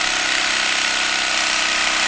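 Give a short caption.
Black & Decker electric carving knife buzzing as its blades saw through thick memory foam.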